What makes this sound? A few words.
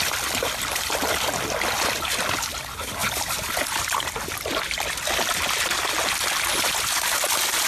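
water splashing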